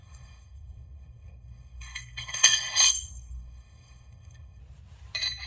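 Small steel screws clinking and ringing against metal in two short bursts of rattling, about three seconds apart.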